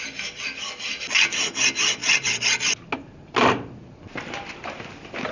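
Chalkboard eraser rubbed in quick, even strokes, about five a second, growing louder about a second in and then stopping. A single sharp knock follows, louder than the rubbing, then faint shuffling.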